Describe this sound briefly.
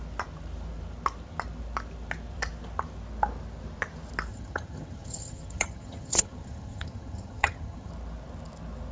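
Fingers being snapped over and over: a string of short, irregular clicks, most of them faint.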